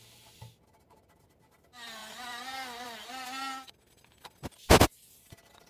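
A flying insect buzzing close by for about two seconds, its pitch wavering. About four and a half seconds in there is one short, loud puff of breath, blowing dust off the brake hub.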